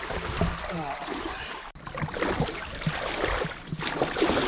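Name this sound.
water splashing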